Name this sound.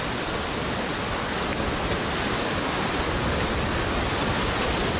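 river rapid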